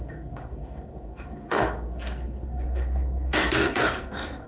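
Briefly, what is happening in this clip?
Small parts of a miniature house kit being handled and fitted together on a tabletop: a few light clicks and knocks.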